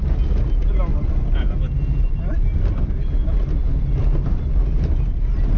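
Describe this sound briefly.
Steady low rumble of a car's engine and its tyres on a dirt road, heard from inside the cabin.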